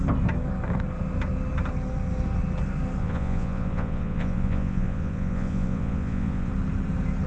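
Diesel excavator working: the engine runs steadily under load, with irregular sharp clanks and knocks from the bucket and machine.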